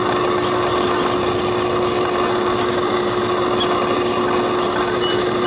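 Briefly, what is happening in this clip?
A steady mechanical hum holding one constant low tone.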